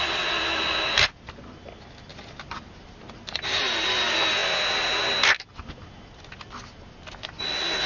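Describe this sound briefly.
DeWalt 12V cordless screwdriver driving screws into a plastic RC transmission housing.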